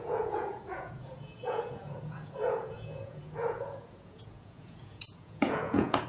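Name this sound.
dog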